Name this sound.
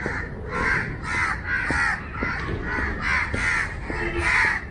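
bird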